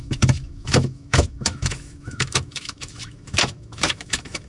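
About a dozen irregular knocks and taps, several with a dull low thud, from feet and fishing gear striking a bass boat's deck.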